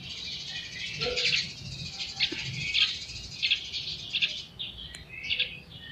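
Small birds chirping faintly, a string of short high chirps coming every half-second to a second.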